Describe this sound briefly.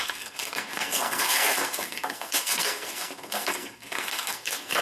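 Sparkly gray wrapping paper being torn off a small cardboard gift box by hand: fairly faint, irregular ripping and crinkling, with a few louder tears along the way.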